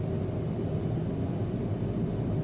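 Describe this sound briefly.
Automatic car wash dryer blowers running, a steady loud rush of air with a faint steady whine underneath, heard from inside the car.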